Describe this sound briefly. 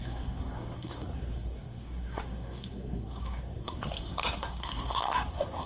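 Close-up biting and chewing of edible baked clay, the red clay-pot pieces giving many irregular sharp crunches.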